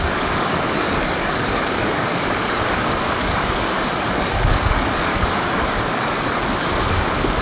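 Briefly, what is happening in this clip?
Shallow creek rushing over rocks and riffles, a steady rush of water.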